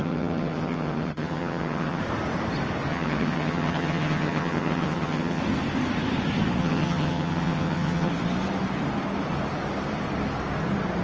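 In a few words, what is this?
car engine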